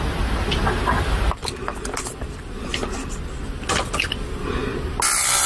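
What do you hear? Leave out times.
Small handheld electric hobby drill fitted with a 0.5 mm bit: a few light clicks as the bit and drill are handled.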